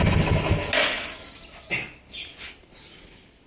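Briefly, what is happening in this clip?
Royal Enfield Hunter 350 single-cylinder engine idling with a steady, even beat.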